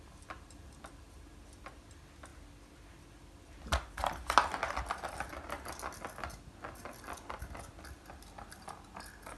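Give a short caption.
The ball of a Catit Senses Speed Circuit cat toy rattling and clicking around its plastic track as a kitten bats it. It comes in bursts of rolling rattle between strings of separate clicks.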